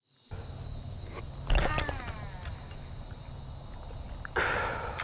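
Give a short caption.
Steady high-pitched chorus of insects, with a low steady rumble underneath.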